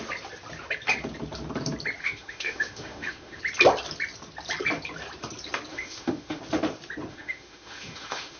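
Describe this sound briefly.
Ducklings splashing and dabbling in a shallow plastic tub of water: irregular bursts of splashing between quieter sloshing.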